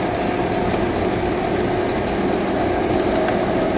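A stir-fry of meat, seafood and vegetables simmering in its thickened sauce in a wok on an induction cooker, with a steady, gentle sizzle and a faint steady hum.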